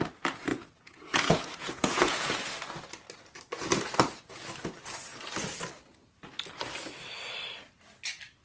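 Packaging rustling and crinkling as hands dig through a box of merchandise, with irregular scrapes and light knocks as boxed items are handled and lifted out.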